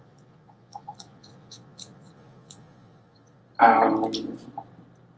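Scattered light clicks and taps of a pen on paper, with a brief loud hum from a person about four seconds in.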